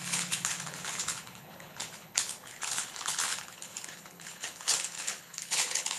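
Butter paper crinkling and rustling as it is folded and wrapped by hand around an egg roll, in irregular quick crackles.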